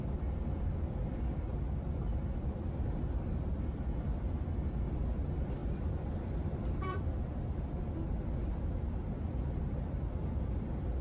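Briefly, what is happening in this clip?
Steady engine and road drone inside a Mercedes-Benz Travego coach cruising at motorway speed, heard from the driver's position.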